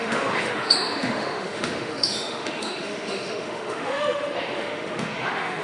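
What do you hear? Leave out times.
Gym sounds of a basketball game on a hardwood court: the ball bouncing, short knocks and squeaks from the play, and players' and spectators' voices echoing in the large hall.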